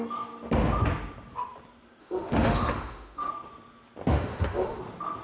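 Heavy wooden thuds of an acrobatic teeterboard slamming onto the stage as acrobats are launched and land, three big hits about two seconds apart, each echoing in a large hall.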